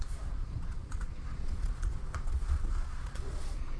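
Typing on a computer keyboard: irregular runs of keystroke clicks as an email address and password are entered, over a steady low hum.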